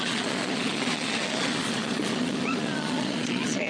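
Steady rush of surf and wind at the water's edge, with a low steady hum underneath and a single click about two seconds in.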